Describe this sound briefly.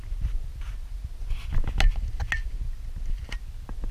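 Handling noise from a camera held close in the hand: a steady low rumble with scattered sharp clicks and a few stretches of soft rustling.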